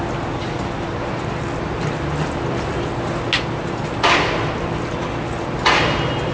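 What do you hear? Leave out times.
Chopsticks mixing sauce-coated jjajang noodles in a bowl, faint small ticks over a steady low hum.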